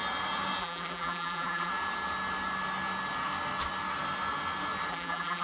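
Handheld heat gun running steadily: an even fan rush with a thin steady whine, and a faint click about three and a half seconds in.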